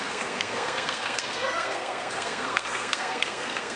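Ice hockey game sounds in an arena: skates scraping the ice under a steady hubbub, several sharp clacks of sticks and puck, and short shouts from players or spectators near the middle.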